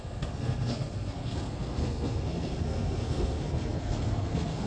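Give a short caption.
Hong Kong Peak Tram's red fifth-generation funicular car rolling past on its rails: a low rumble of steel wheels on track with scattered clicks, swelling as the car goes by close at hand.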